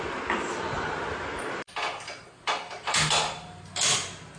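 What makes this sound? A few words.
gas stove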